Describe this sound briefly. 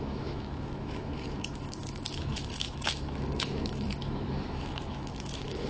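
Fingers breaking the legs and wings off a dried grasshopper: faint, dry crackling and snapping in a string of small clicks.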